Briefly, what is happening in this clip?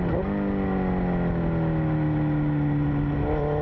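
2006 Suzuki GSX-R1000's inline-four engine at racing pace.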